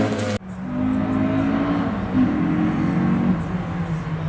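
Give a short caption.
Opel Kadett C Caravan's four-cylinder engine being driven hard through a slalom: it revs up and drops back again and again, its pitch rising and falling several times.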